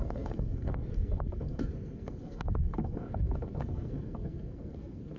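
Mountain bike riding fast over a dirt trail: wind buffeting the camera microphone over a low rumble of tyres on dirt, with frequent sharp clicks and rattles from the bike jolting over the bumps. It eases off over the last couple of seconds.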